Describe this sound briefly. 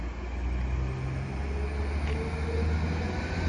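Northern Class 195 diesel multiple unit running in to the platform: a low engine rumble that grows louder as it approaches, with a faint wavering whine above it.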